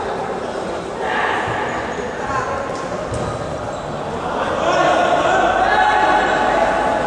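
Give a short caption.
Players shouting to each other on a futsal court, their voices echoing in the sports hall, with a few thuds of the ball being kicked.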